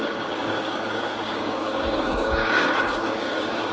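Countertop blender running at a steady speed, whirring through a thin liquid basil vinaigrette of oil and vinegar.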